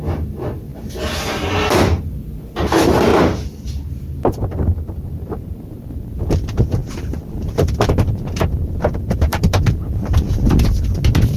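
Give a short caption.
A large flexible plastic sheet being handled over a table top. There are two swells of crackling rustle and many scattered clicks and light knocks.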